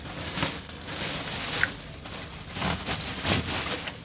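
Thin plastic bag crinkling and rustling in irregular bursts as a bunch of water spinach (kolmi shak) is pulled out of it.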